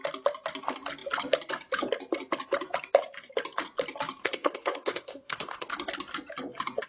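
A fork beating raw eggs in a glass mixing bowl: rapid, even clicks of the tines against the glass, several a second.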